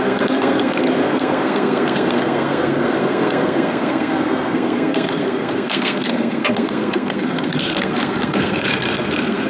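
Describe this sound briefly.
Car driving, heard from inside the cabin.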